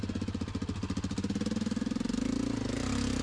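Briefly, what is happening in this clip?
ATV engine running close up while the machine is ridden along a muddy trail, its pitch rising and falling with the throttle.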